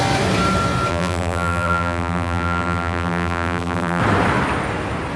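Distant city road traffic, with a broad swell of passing-vehicle noise about four seconds in. A faint high steady tone comes and goes over the first half.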